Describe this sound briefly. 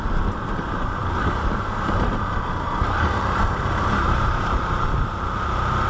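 Motorcycle engine running while the bike is ridden along the road, its pitch slowly rising and falling, over heavy wind rumble on the microphone.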